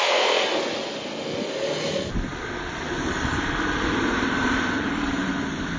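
Volvo XC70's five-cylinder diesel driving hard through deep snow. For the first two seconds the engine note falls as the car goes past; then, at an abrupt cut, a steady engine drone with a heavy low rumble takes over.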